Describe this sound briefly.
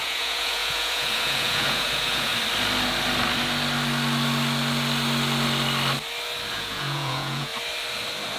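Handheld electric power tool running under load as it is worked along the tops of wooden fence pickets: a loud, steady motor whine whose pitch shifts a few times as the pressure on the wood changes.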